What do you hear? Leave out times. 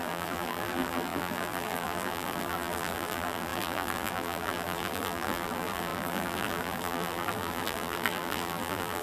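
Steady rain falling on a paved backyard patio, its plant pots and leaves, with a few sharper drip taps.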